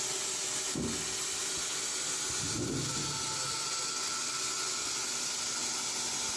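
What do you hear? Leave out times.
Carpathian SMSA 110 band sawmill running, its electric-driven band blade cutting lengthwise through a log with a steady whirring hiss.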